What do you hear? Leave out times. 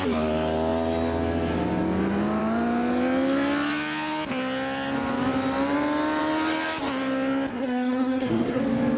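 Racing superbikes at high revs, several together, their engine pitch climbing as they accelerate and dropping abruptly a few times before climbing again.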